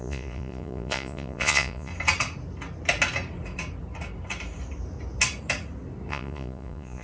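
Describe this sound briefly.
Irregular clicks and clinks of a metal TV mount's bars and brackets being handled and fitted together, over a steady low hum.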